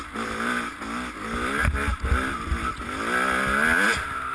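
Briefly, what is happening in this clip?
Dirt bike engine revving up and down again and again as it is ridden hard, pitch climbing and dropping with throttle and gear changes. Wind rumble on the helmet camera, with a few sharp knocks from bumps.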